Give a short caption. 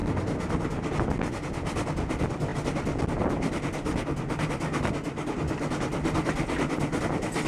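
Ex-GWR steam tank locomotive hauling a passenger train, heard from the carriage behind it: a steady run of rapid exhaust beats over the rumble and clatter of the coaches on the track. The engine is working hard.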